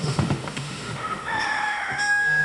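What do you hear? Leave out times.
Rustling, scraping and tapping from a taped cardboard box being cut and opened by hand with a box cutter.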